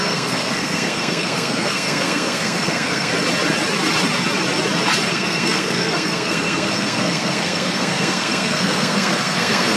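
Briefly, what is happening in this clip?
Steady outdoor background hum.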